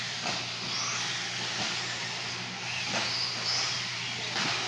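Radio-controlled short course trucks and buggies running on a dirt track. Their motors whine, rising and falling as they accelerate and brake, over a steady hiss of tyres on dirt, with a couple of sharp knocks.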